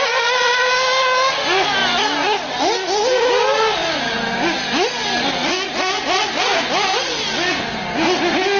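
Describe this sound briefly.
Small nitro engines of two 1/8-scale R/C buggies, a Hot Bodies D8 and an Associated RC8, running at high pitch and revving up and down over each other as the buggies accelerate and brake around the track.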